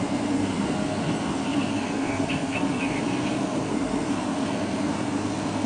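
Game-drive vehicle's engine idling as a steady low hum, with small birds chirping and trilling between about a half and three seconds in.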